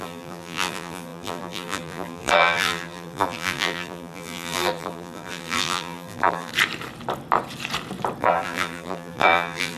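Wooden pestle pounding pomegranate seeds in a glass bowl, crushing their tough skins: a string of irregular wet, squishy thuds that sound like walking in the mud, with two louder, sharper knocks, about two and a half seconds in and near the end.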